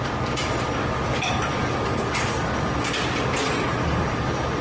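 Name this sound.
room ambience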